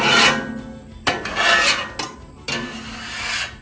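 Griddle scraper scraping stuck-on burger residue off a hot flat-top griddle loosened with cooking oil, in three long strokes.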